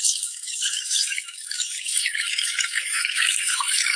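Tap water running and splashing as hands rub and rinse salted snakehead fish slices, first in a bowl and then on a perforated metal skimmer, washing the salt off. A steady hiss of water with small splashes.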